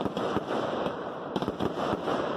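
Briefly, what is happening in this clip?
Fireworks display: a rapid, irregular run of sharp bangs and crackles from bursting aerial shells over a continuous rushing hiss from sparking fountains.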